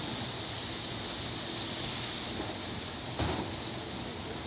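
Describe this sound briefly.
Ryko SoftGloss Maxx rollover car wash at work: water spraying with a steady hiss while the spinning foam brushes swish against a car, over a faint steady hum.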